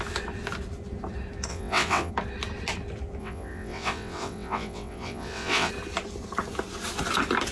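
Plastic zipper freezer bag crinkling and crackling in the hands as sauce is squeezed out through a cut corner, in scattered small crackles that get busier near the end.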